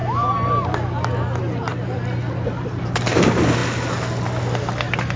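Two people jumping feet-first into icy open water: a sudden splash about three seconds in, then churning water. Before it come faint shouts and one held cry, over a steady low hum.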